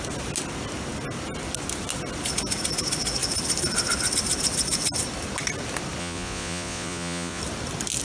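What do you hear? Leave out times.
Dry spice shaken from a shaker onto raw steaks in short bursts, among scattered sharp clicks.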